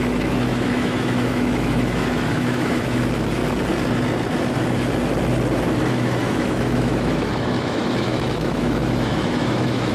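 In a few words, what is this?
boat engine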